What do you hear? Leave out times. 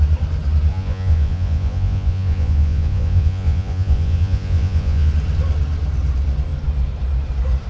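Diesel engines of EMD F-unit locomotives, an FP9A leading, running with a steady low rumble as the train approaches slowly; the rumble grows slightly louder as it draws nearer.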